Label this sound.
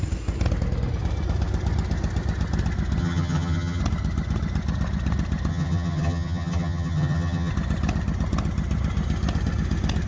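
motorcycle engine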